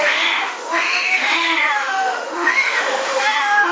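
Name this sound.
cat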